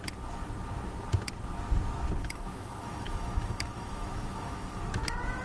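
Computer mouse clicks: about seven short, sharp clicks a second or so apart, over a steady background hiss and hum. Near the end a faint rising whine comes in.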